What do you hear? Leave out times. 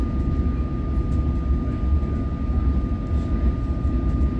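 Alstom Comeng electric suburban train running, heard inside the passenger carriage.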